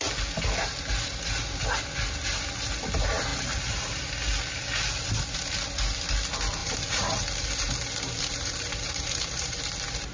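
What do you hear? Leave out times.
Kimchi fried rice sizzling in a nonstick pot while a wooden spatula stirs it.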